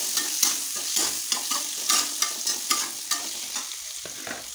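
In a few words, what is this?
stir-frying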